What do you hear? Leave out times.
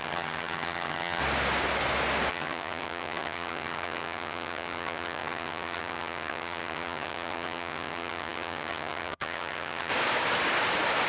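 Steady rushing of a flowing river, with a few faint bird chirps over it.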